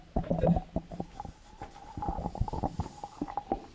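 Microphone handling noise: an irregular run of knocks, bumps and rustles as people settle onto stage stools and take up their microphones, the loudest knocks about half a second in, over a faint steady tone.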